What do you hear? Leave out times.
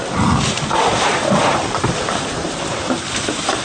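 Lions growling as they feed on a buffalo carcass.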